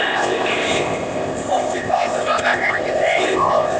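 Indistinct speech over the steady background noise of a busy hall, in two stretches: one about a second long at the start, and a longer one from just under two seconds in to near the end.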